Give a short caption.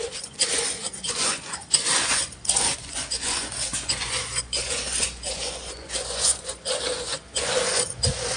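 Hands mixing and crushing crisp fried edible-gum puffs with roasted flour in a large metal kadhai: dense, irregular crunching and rustling.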